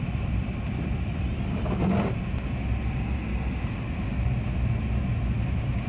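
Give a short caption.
Steady low rumble of a car's engine and tyres on a wet, waterlogged road, heard inside the cabin.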